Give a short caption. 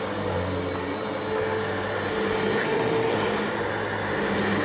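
Hoover WindTunnel Pet Rewind Plus cyclonic upright vacuum running over a rug, its steady motor hum swelling and easing as it is pushed back and forth.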